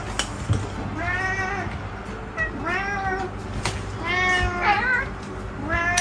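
Domestic cats meowing, about four separate meows that each rise and fall in pitch, with a few light clicks between them. The cats are begging for the kibble being handed out at the table.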